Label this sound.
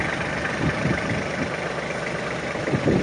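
tractor engine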